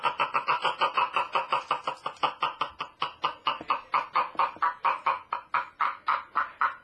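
A man laughing in a long, steady string of "ha" syllables, about five a second: an exaggerated, taunting laugh.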